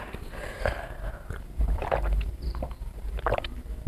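Drinking glasses handled at a table and sipped from: a few light knocks and clicks, sharpest at the start and about a second in, with a low thump near the end.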